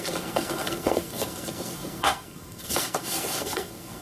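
Cardboard game box being opened by hand, with rustling and small clicks, and two sharp knocks about two seconds in and near the end as plastic tubs of modelling clay are set down on a wooden table.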